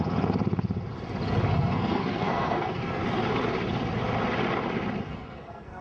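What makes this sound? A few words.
jet aircraft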